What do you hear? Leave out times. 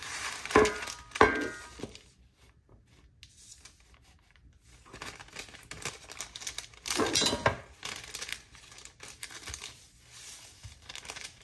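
Baking paper rustling and crinkling in irregular bursts as it is handled, laid into a white tray and folded and creased on a wooden table.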